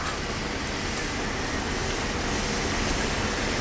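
Steady low rumble and rushing noise of a fishing boat's engine running. A higher whine fades out about a quarter second in.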